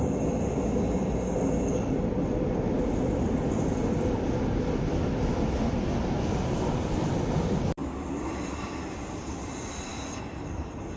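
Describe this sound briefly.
Tyne & Wear Metro train running into an underground station, a steady rumble echoing in the tunnel with a faint wheel squeal.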